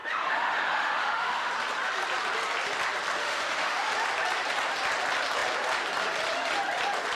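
Audience applause, starting suddenly and holding steady, dying down near the end.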